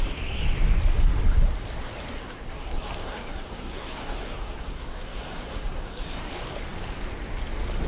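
Wind rumbling on the microphone, gusting strongly at the start and again near the end and easing off in between, with a few faint high chirps.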